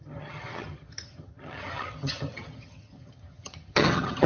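Small wooden cart parts being handled and rubbed by hand, with a light click, then a sudden louder clatter of wood knocking against the workbench about four seconds in.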